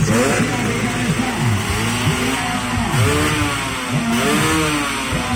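Two-stroke drag Vespa engine revved hard again and again while held at the start line. Its pitch rises and falls in quick throttle blips.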